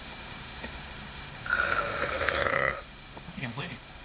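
A person's loud, croaky vocal noise, lasting about a second and starting a little before the middle.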